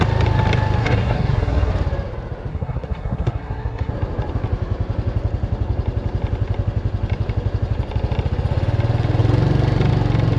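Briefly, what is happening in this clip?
Small motorcycle engine running while riding, with wind rumble on the microphone.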